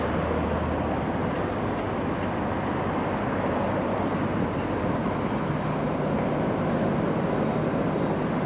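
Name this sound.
traffic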